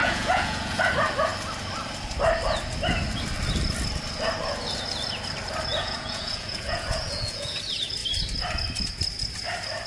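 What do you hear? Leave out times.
Dawn chorus of many birds calling in short repeated phrases, with a thin high steady trill running through long stretches, over a constant low outdoor rumble.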